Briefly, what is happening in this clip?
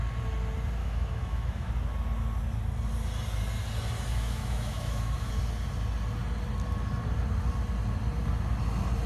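Heavy diesel engines of a tracked excavator and a dump truck running during earthmoving, a steady low rumble.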